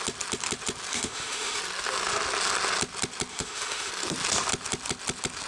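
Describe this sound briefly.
Paintball marker gunfire at close range.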